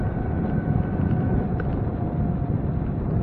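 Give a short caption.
Wind rushing over the microphone and road noise from a moving bicycle, a steady low rush.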